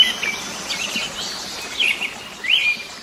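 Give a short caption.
Birds chirping over a steady outdoor hiss.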